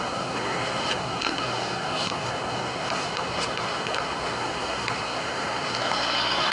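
Camera handling noise from a handheld camera stabilizer rig carried while walking: irregular small clicks and ticks over a steady hiss, with a sharper click about six and a half seconds in.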